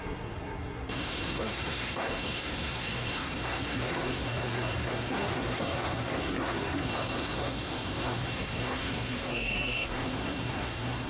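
A hot griddle starts sizzling suddenly about a second in, a loud, even hiss that keeps on, with scrapes and knocks of a spatula over it. A short beep sounds near the end.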